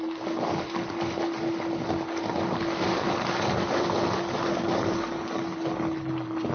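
Tesla Model X tires crunching and splashing over slushy snow and wet gravel as the car rolls slowly backward, with a steady hum underneath. The sound cuts off abruptly near the end.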